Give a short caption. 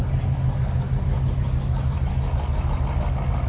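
A car engine idling with a steady, deep low rumble.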